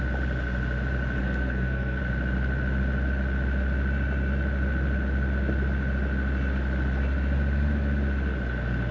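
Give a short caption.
Land Rover Discovery 2's Td5 five-cylinder turbodiesel engine running at low, steady revs as the truck crawls along a rough gravel lane, with a steady high whine over the engine note.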